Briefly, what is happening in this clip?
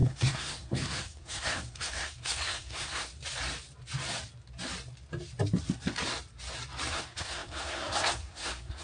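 A short straw hand broom sweeping snow and dirt across wooden floorboards into a plastic dustpan, in quick repeated scratchy strokes.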